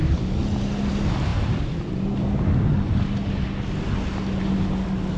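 An engine droning steadily at one pitch, with wind buffeting the microphone.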